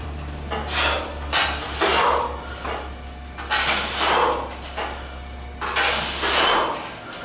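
A man breathing hard while doing pull-ups, with a forceful rushing breath every second or two as he works through the reps.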